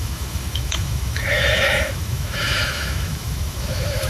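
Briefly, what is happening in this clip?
A man breathing hard in a series of gasps and sighs, worn out from working a bow drill. A few sharp wooden clicks and a low steady rumble sit underneath.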